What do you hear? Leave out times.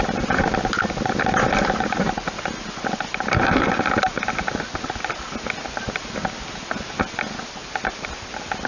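Bicycle rattling and knocking as it rides over a bumpy dirt trail.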